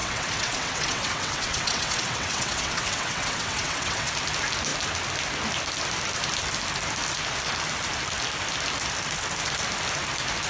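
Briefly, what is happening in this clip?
Heavy rain falling steadily on a wooden deck and leafy shrubs, with water dripping off the edge of a thatched roof: a dense, even hiss scattered with fine drop taps.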